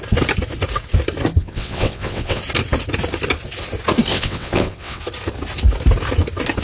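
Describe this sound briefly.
Irregular metallic knocks, clicks and rustling of hands working a Getrag 250G manual transmission on a floor jack into place under the car.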